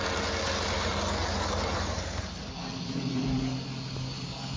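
Toy electric train cars rolling past on metal track, a steady rumble and clatter of wheels with a fast low rhythm. After about two and a half seconds this cuts off suddenly and gives way to a quieter, steady low hum.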